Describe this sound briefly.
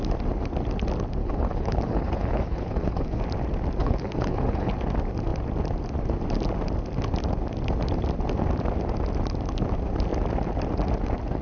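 Steady wind rush on the microphone and road noise from a motorcycle at highway speed on a wet road, with scattered light ticks throughout.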